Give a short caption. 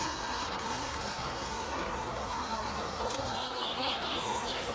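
Steady wash of a shallow forest stream as a small dog wades through it.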